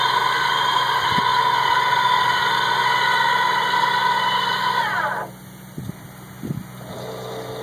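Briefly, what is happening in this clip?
Bruno electric crane motor whining as it hoists a wheelchair: two short bursts.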